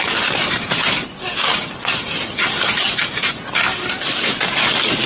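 Irregular scraping and crunching of hands digging through sandy stream-bed soil for freshwater mussels.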